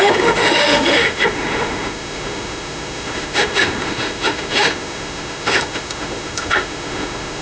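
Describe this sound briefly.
An oiled Midwest Industries gas block being slid and worked along a Lilja rifle barrel.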